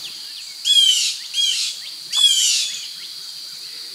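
A songbird singing faintly: three short phrases of quick falling notes, about a second in, at two seconds and just before three seconds, over softer high chirps.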